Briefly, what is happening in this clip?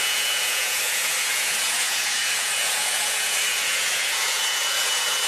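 Drybar Double Shot oval blow dryer brush running steadily as it is worked through hair.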